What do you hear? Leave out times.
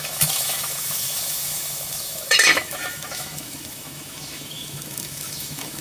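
Cooking at a wood-fired stove: a spoon stirring and scraping in a metal pot, with pot lids clattering now and then.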